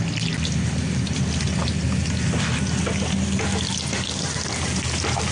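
Potato chunks frying in hot oil in a wok over a wood fire: a steady sizzle with scattered small pops.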